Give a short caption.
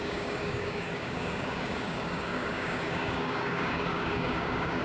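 Jet engines of an Embraer E195 airliner running on the runway: a steady, loud rumble and roar with a faint whine tone, holding without a break.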